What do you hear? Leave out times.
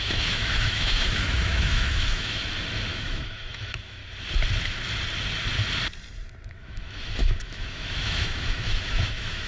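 Skis sliding fast over hard groomed snow, a continuous scraping hiss with wind rushing over the action-camera microphone, broken by a few sharp knocks.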